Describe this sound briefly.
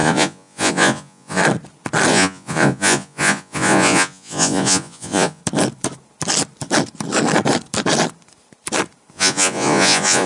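A pen writing on paper.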